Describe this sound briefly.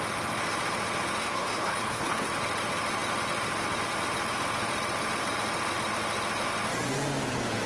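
Iveco 13-litre diesel engine of a Case IH Quad Trac 450 idling hot, giving oil pressure at the block's oil-gallery port while a sample is drawn.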